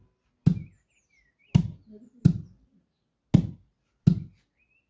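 Wheat being pounded by hand, two people taking turns with heavy pounders: six dull thuds at a limping beat, about one a second. Faint bird chirps between the strokes.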